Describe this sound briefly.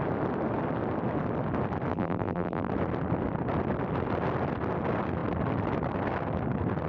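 Steady driving noise of a vehicle moving along an asphalt road: a constant rush of tyre, engine and wind noise with no changes.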